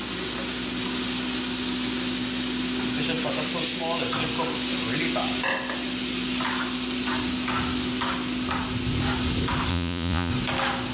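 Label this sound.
frying pan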